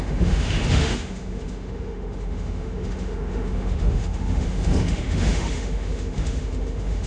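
Stagecoach London bus heard from inside the passenger saloon while under way: the engine and drivetrain run with a steady low rumble and a thin, steady whine. The noise swells louder about half a second in and again a little past halfway.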